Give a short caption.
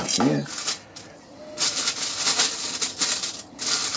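Wood pellets pouring and rattling down into the metal feed of a homemade rocket pellet stove. There are a few sharp clicks early on.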